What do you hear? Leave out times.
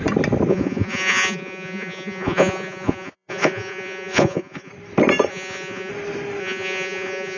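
Bricklaying tools knocking and clinking on brick.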